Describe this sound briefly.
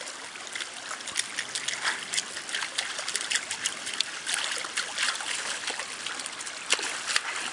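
A German shepherd pawing and splashing in a shallow, rocky creek.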